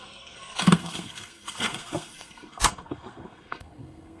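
Thuds and knocks at a boat's live-well hatch as a sheepshead is put in, the loudest about a second in and a sharp knock about three seconds in.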